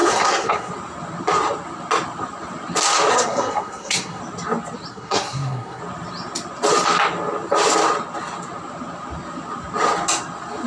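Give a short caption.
Carrom being played on a wooden carrom board: about a dozen sharp clacks at irregular intervals as the striker is flicked into the coins and they knock against each other and the board's frame.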